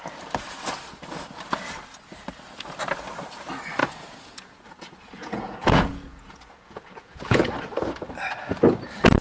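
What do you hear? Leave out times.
Inside a car: rustling and knocking as snowboards and bags are pushed into the back seat.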